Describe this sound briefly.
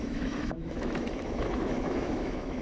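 Mountain bike riding fast down dirt singletrack, heard from a camera on the rider.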